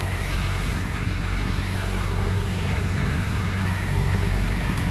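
Mahindra Novo 755 tractor engine driving a PTO thresher, a steady drone with the thresher's rushing noise over it. The thresher is running empty, with too little crop being fed in to load it.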